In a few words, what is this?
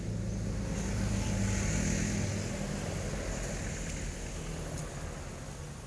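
engine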